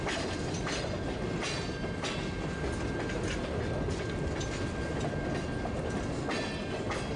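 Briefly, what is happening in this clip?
Freight train of covered hoppers and tank cars rolling past close by: a steady rumble of steel wheels on rail with frequent clicks as the wheels cross rail joints, and a faint steady high tone over it.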